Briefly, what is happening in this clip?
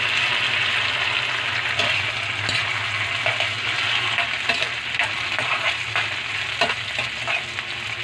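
Sardines in tomato sauce sizzling in a steel wok, with a metal spatula scraping and tapping the pan as they are stirred.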